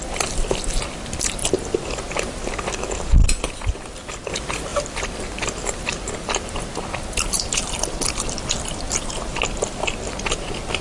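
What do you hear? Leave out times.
Close-miked chewing and biting of seafood rosé pasta with wide Chinese glass noodles: a steady run of wet mouth clicks and smacks.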